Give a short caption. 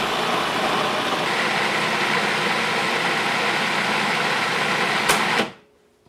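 Cuisinart food processor pureeing chunks of apple, onion, ginger and garlic: two short pulses.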